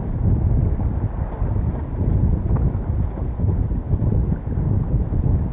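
Wind buffeting the microphone aboard a small sailboat under sail: a low, uneven rumble that rises and falls with the gusts.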